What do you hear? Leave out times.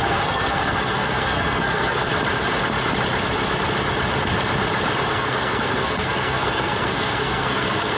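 An engine running steadily.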